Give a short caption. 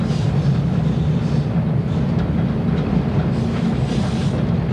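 EMD E8 diesel locomotives in Pennsylvania Railroad paint passing with a passenger train, each unit's twin 12-cylinder engines running steadily, with wheel clatter on the rails. The sound is loud and even throughout.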